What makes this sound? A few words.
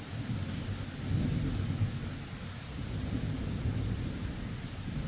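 thunder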